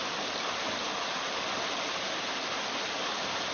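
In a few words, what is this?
flowing water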